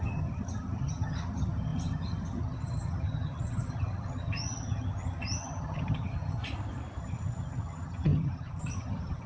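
Small birds chirping outdoors in short, high calls scattered through, over a low steady background hum. About eight seconds in comes a single sharp thump, the loudest sound here.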